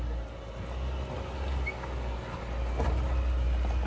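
GWM Tank 300 SUV's engine running low and steady as it crawls over rock, with a single knock about three seconds in.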